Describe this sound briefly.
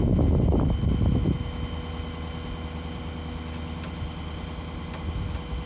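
Rollback tow truck's hydraulic and winch system running with a steady whine while a car is lowered down the tilted bed.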